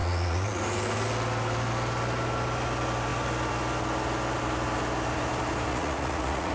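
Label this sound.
truck engine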